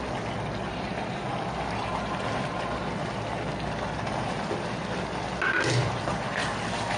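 Thick soy-based Manchurian sauce simmering and sizzling in a kadai, a steady hiss. About five and a half seconds in comes a short loud clatter and sizzle as chopped onions are tipped into the sauce and a steel ladle knocks against the pan.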